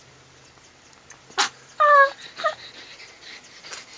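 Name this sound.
baby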